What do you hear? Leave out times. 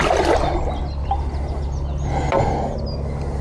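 Small splashes on the water and handling of fishing tackle, with scattered clicks and rustles over a steady low hum.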